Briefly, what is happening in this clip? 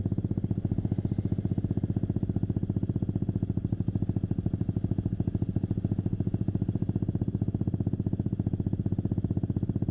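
Motorcycle engine running steadily while riding, heard close up from the rider's own bike.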